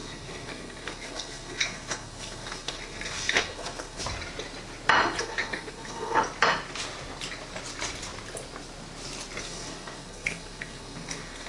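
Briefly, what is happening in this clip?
Knife and fork clinking and scraping on a plate while a calzone is cut and eaten.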